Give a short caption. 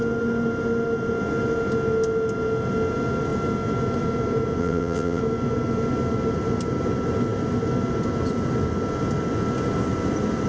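Flight-deck noise of an Antonov An-225 Mriya on final approach: a steady rush of airflow and the drone of its six D-18T turbofan engines, with a hum running through it that sinks slowly in pitch.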